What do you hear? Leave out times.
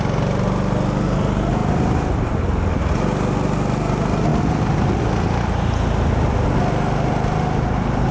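Go-kart engine running hard, heard from on board the kart, its pitch rising and falling as the kart lifts off and accelerates through the corners.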